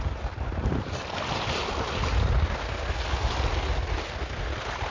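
Wind buffeting the microphone in a steady low rumble over the wash of small sea waves, with three short high clicks about half a second apart near the start.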